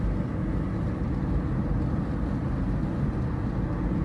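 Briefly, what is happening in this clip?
Steady road and engine noise heard from inside a car's cabin while it drives at motorway speed.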